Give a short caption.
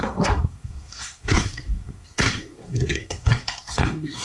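Scattered sharp clicks, taps and a few soft thumps at irregular intervals.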